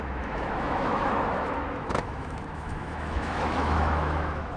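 Cars passing by, one about half a second in and another about three and a half seconds in, each swelling and fading away, with a sharp click at the start and another about one and a half seconds in.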